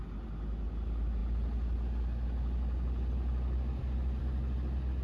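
A car's engine and road noise heard from inside the vehicle as it drives along: a steady, loud low drone that swells slightly about a second in.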